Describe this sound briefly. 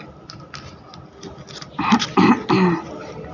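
A foil medicine sachet and a plastic bag clip being handled: scattered crinkles, rubs and sharp plastic clicks.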